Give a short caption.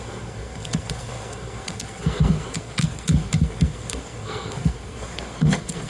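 Scattered light clicks and taps from hands and tools working a fly at a fly-tying vise.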